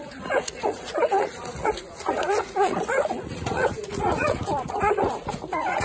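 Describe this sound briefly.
Newborn Irish setter puppies nursing.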